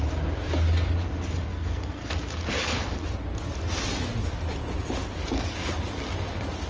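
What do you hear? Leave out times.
Cardboard packaging being handled: box flaps and inner cardboard packing rubbing and scraping as they are pulled.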